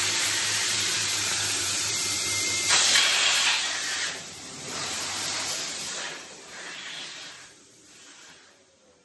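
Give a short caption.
Electric air pump blowing through a hose into a vinyl inflatable toy: a steady motor and airflow noise with a low hum.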